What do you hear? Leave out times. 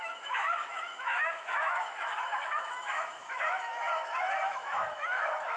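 A pack of beagles baying in full cry on a rabbit's trail: many overlapping bays and yelps in a continuous chorus, the sign that the hounds are running the jumped rabbit.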